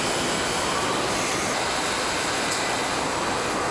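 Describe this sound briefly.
Car assembly-line factory noise.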